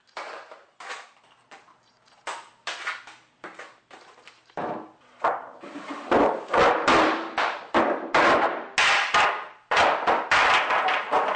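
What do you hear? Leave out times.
Pine boards being dropped one after another onto a pile on a concrete floor, a run of hollow wooden clattering knocks.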